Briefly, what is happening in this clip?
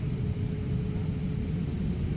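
Steady low rumble of an airliner cabin while the jet taxis, with a constant hum running through it.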